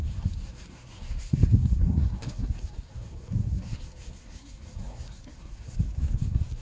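Hand wet-sanding a hazy plastic car headlight lens with fine-grit wet-and-dry paper: irregular rubbing strokes, strongest about two seconds in and again near the end.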